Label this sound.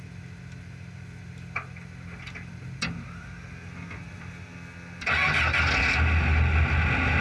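car engine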